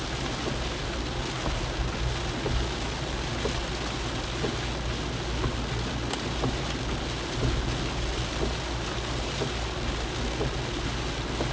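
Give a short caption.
Rain falling on a car's roof and windscreen, heard from inside the moving car over steady road noise on a wet road.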